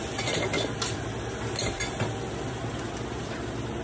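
Metal tongs clinking and scraping against a frying pan as a cooked steak is lifted out, with a few short clicks about half a second in and again around two seconds in.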